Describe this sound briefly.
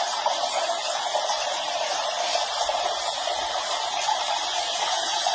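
Water pouring steadily from two small spouts of a cement fountain into a glass fish tank, splashing on the surface of the pool below.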